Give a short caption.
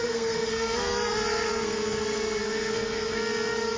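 Tarot 250 quadcopter's electric motors and propellers whining, heard from the onboard camera.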